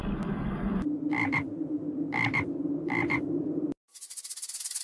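A frog croaking three times, each call a quick double note, over a steady low drone. It is preceded by a low rumbling noise and cut off near the end by a fast, high-pitched rattling buzz.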